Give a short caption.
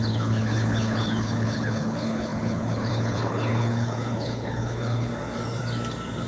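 Birds chirping over a steady low hum.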